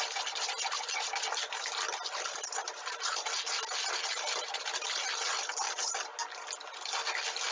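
Metal spoon stirring and scraping in a stainless steel bowl of milk while granulated sugar is poured in, a continuous run of fine scrapes and clicks with a brief lull about six seconds in: sugar being stirred into the milk to dissolve it.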